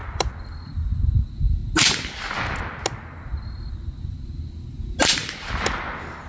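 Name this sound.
rifle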